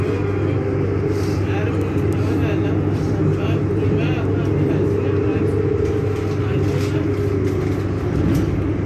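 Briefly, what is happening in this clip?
Bombardier Flexity Outlook tram standing at a stop, giving off a steady low electrical hum with a slowly wavering mid-pitched tone.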